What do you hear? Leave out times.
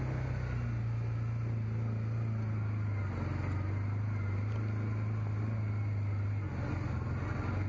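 Can-Am Commander side-by-side's Rotax V-twin engine running under way, its pitch rising and falling with the throttle several times.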